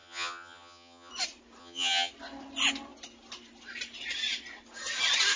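Short raspy calls from a black-crowned night heron nestling and its parent at the nest, coming in irregular bursts, with a longer, louder burst near the end.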